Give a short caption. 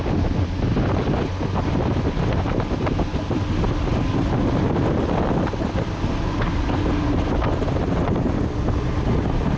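Wind buffeting the camera microphone on a powerboat under way, over the steady drone of the boat's engine and the rush and slap of the hull through light chop.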